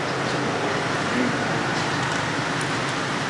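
Steady background noise of a busy street-food stall, with faint voices far off.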